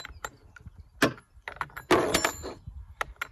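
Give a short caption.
Sharp metallic clicks and knocks.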